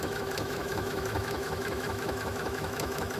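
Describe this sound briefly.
Electric sewing machine stitching a buttonhole with its automatic buttonhole foot: a steady motor whine under the rapid, even clatter of the needle strokes.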